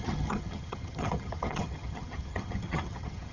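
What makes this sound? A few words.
fog light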